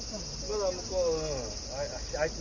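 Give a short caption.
Steady high-pitched buzzing of summer cicadas.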